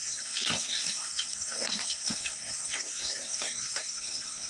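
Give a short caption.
Steady high chorus of crickets, with scattered faint clicks and knocks over it.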